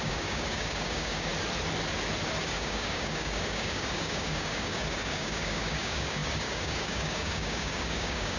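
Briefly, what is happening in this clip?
Heavy rain pouring steadily onto foliage and tiled roofs, a dense, even hiss of downpour.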